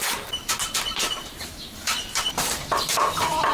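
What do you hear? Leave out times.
Cleaver chopping green onions on a round wooden chopping block, a long run of quick, even strokes.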